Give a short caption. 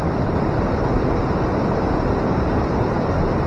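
River water pouring over a weir and churning in the pool below it: a steady, low roar of rushing water that holds one level, with no breaks or separate splashes.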